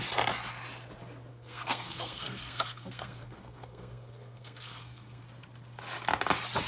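Pages of a picture book being turned by hand: paper rustling and sliding in three stretches, near the start, about one and a half seconds in and again near the end, over a low steady hum.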